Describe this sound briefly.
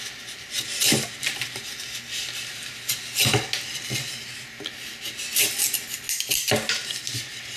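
Maxamet-steel knife blade whittling a pine stick.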